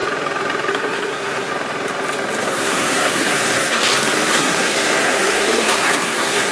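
Quad (ATV) engine running steadily at low speed as it rolls along a rough dirt trail, getting slightly louder about two and a half seconds in.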